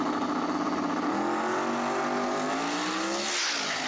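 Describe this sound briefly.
Twin-turbo V8 drag car engine at full throttle, revving and accelerating hard, its pitch climbing in surges. The sound breaks off abruptly a couple of times and picks up again.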